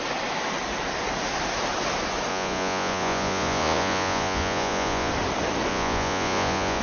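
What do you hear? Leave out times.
Ocean surf breaking on a rocky shore, a continuous rush of waves and water spilling off flat rock ledges.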